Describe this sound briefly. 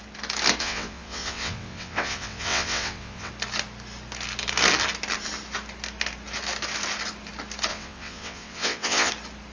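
Bare feet stepping back and shuffling on an exercise mat during alternating reverse lunges with arm swings.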